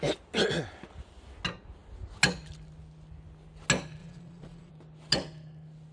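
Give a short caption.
Sharp metal-on-metal blows on a gib key puller, driving a stuck gib key out of the flywheel hub on a 1919 IHC Type M engine's crankshaft. A few lighter knocks and scrapes come first.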